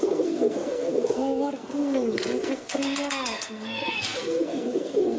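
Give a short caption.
Several domestic pigeons cooing, their low warbling coos overlapping almost without pause.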